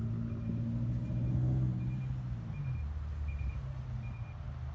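Heavy diesel dump truck's engine running at low speed as it turns in, its note dropping a little about three seconds in. A short high warning beep repeats about every three-quarters of a second.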